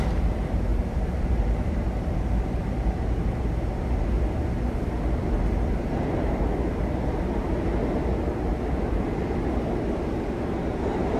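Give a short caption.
Kawasaki R142A subway train pulling out of the station. A low rumble as it starts off.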